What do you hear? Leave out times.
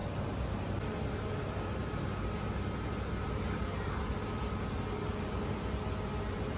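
Steady drone of bakery machinery: a low hum with a rushing noise and a faint steady whine over it, unchanging throughout.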